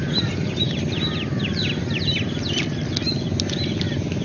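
Small birds chirping in a quick run of short, falling chirps, over a steady low rumble of background noise.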